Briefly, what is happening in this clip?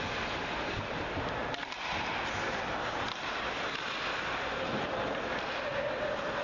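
Steady background noise of an ice rink during a hockey game, with a few sharp knocks.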